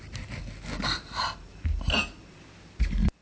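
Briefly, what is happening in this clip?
Sausages and a steel kitchen knife worked on a wooden cutting board: a series of soft thuds on the wood as sausages are set down and cut through, mixed with light scrapes and clinks of the blade.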